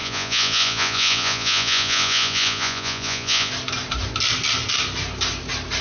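Rapid back-and-forth hand scrubbing on an electric coil stove's surface, about three to four scratchy strokes a second with a couple of brief pauses.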